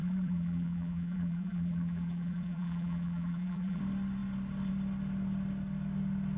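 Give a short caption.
Sakai single-drum road roller's diesel engine running steadily as the roller moves over loose soil, with a low steady hum.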